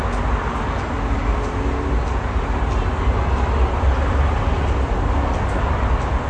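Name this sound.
wind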